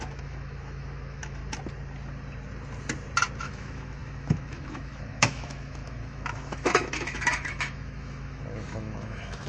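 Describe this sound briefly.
Scattered clicks, taps and short clattery clinks of hand tools against a Land Rover's plastic dashboard trim and clips as the dash is taken apart, over a steady low hum.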